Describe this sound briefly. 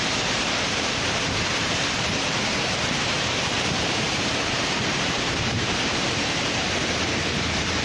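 Heavy rain pouring down in a sudden downpour: a steady, dense hiss that holds at the same level throughout.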